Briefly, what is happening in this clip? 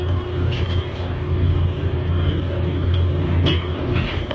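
A steady low hum runs throughout, with a few faint clicks of footsteps and a dog's claws on a tiled floor.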